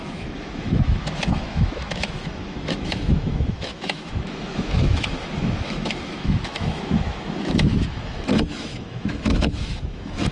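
Knife slicing a peeled onion half on a plastic table top, the blade tapping the board with each cut: crisp taps about one or two a second at an uneven pace.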